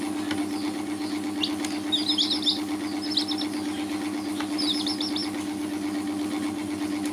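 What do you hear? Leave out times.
Domestic chicks peeping: short, high, falling cheeps in quick runs, coming on and off throughout, over a steady low hum.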